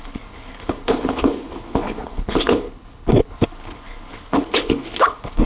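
Steel spoon scraping gram flour out of a plastic jar and tapping it into a steel mixing bowl: a run of light scrapes and clicks, the sharpest taps coming near the end.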